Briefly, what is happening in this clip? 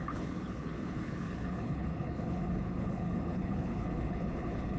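Steady hum of a car idling, heard from inside the cabin.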